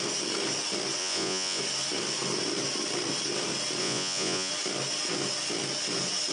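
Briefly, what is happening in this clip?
Handheld electric mixer running continuously, its beaters whipping whipped-cream powder and cold milk in a bowl, a mix that is beaten until it doubles in volume.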